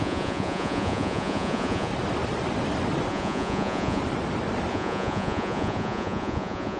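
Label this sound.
river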